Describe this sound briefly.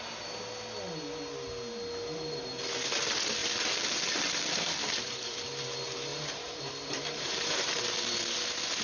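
Bissell bagless upright vacuum cleaner running with a steady motor whine.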